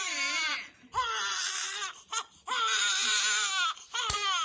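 Newborn baby crying in a run of loud wails broken by short gasps for breath, with a single sharp click about four seconds in.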